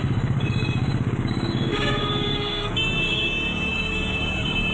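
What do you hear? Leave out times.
Motorcycle engine running while riding through city traffic, a fast low pulsing.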